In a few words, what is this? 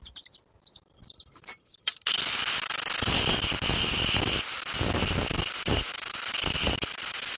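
angle grinder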